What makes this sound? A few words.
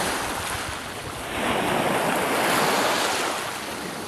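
sea waves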